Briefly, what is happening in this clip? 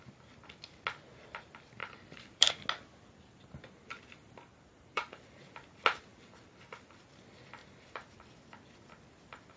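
Screwdriver turning out screws from a cordless SDS drill's housing.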